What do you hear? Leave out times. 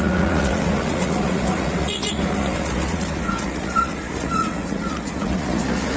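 Auto-rickshaw engine running steadily as it drives along a road, with road and wind noise throughout.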